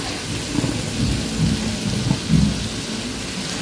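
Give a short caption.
Mixed vegetables sizzling steadily as they fry in a pot.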